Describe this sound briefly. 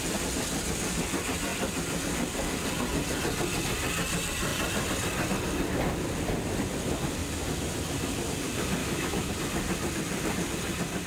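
Steam-hauled heritage train running, heard from an open carriage window.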